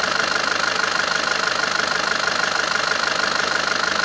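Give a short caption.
A Great Wall V200's 2.0-litre turbo-diesel engine idling steadily, heard close up under the open bonnet. After a cut there are a few sharp clicks.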